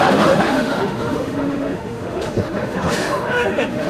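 Indistinct chatter of many people in a room, loud at first and dying down after about a second, with faint voices again near the end.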